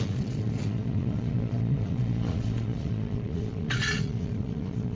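Steady low hum of supermarket chest freezers and store machinery, with a few faint clicks. About three and a half seconds in comes one sharp, ringing clink.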